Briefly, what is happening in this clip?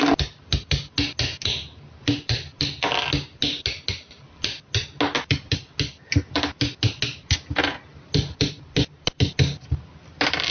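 Plastic model kit parts being handled and snapped together: a dense run of sharp clicks and taps.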